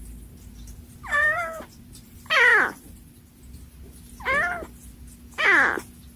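Orange tabby kitten meowing four short times, a second or two apart, each call sliding down in pitch.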